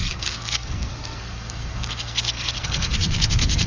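Small brush scrubbing soil off a small dug-up metal ornament held in the fingers: a few scratchy strokes at first, then quick, steady back-and-forth scratching in the last second or so.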